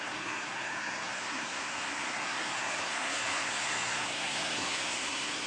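A vehicle passing on a wet street: a steady hiss of tyres on wet tarmac that swells to a peak about four seconds in and then eases off, with a faint low engine hum beneath.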